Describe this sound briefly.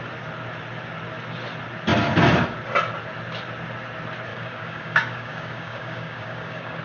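Cookware clatter at the stove.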